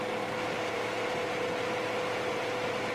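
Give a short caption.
Steady hum of a submersible's onboard machinery heard from inside the cabin: a constant mid-pitched drone over an even hiss.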